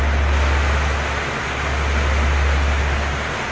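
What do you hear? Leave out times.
Heavy tropical rain pouring down in a steady, even hiss, with a low steady rumble underneath.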